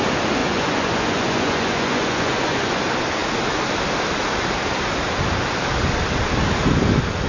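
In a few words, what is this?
ocean surf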